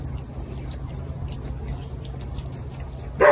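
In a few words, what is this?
dog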